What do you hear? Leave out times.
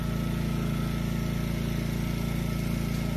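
An engine running steadily at an unchanging speed, an even hum with no revving.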